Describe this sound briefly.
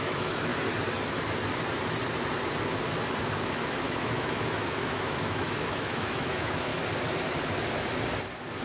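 Steady rush of water pouring over a small river weir and running fast over a shallow rocky bed.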